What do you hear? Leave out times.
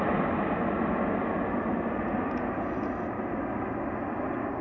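McDonnell Douglas MD-11F trijet's engines at climb power just after takeoff.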